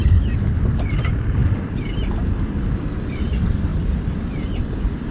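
Wind buffeting the microphone over water lapping around a small fishing boat, a steady low rush. Short high chirps come roughly once a second.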